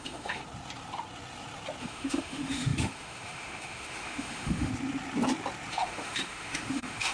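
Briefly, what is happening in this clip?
Sugar-and-water syrup simmering in a stainless steel pan, with light bubbling. Throughout, a silicone spatula stirs the syrup with scrapes, small sharp clicks and knocks against the pan.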